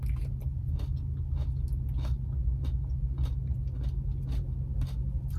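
Close-up chewing of a McFlurry with crunchy shortcake bits, a quick run of small crunches and crackles over a steady low hum.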